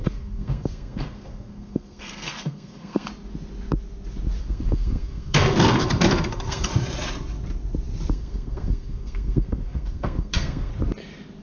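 Metal sheet pan pushed onto a wire oven rack, a short clattering rattle about halfway through, amid small handling clicks and knocks; a sharp clack near the end as the oven door is shut.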